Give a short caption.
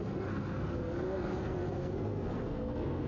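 Racing side-by-side UTV engine running hard.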